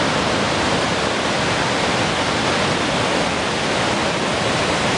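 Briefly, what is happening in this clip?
Grand River water rushing over a dam and down through whitewater rapids: a loud, steady rush.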